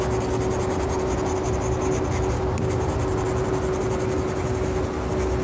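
A colored pencil shading on paper: a faint, steady scratching as the lead is worked over the page. A steady low hum runs underneath, and there is a single light click about halfway through.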